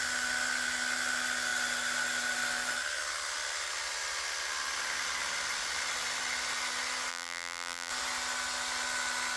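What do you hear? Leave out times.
An angle grinder working a cedar carving runs with a steady whine.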